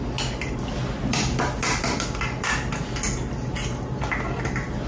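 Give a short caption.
Spoon clinking and tapping against a bowl as ground spice masala is emptied into the stock: scattered sharp taps.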